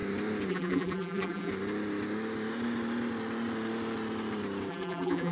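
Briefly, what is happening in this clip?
Deutz-Fahr Limited Superstock pulling tractor running at full throttle while dragging the weight-transfer sled.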